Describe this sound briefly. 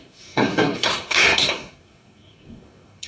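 Steel grill door being worked by hand.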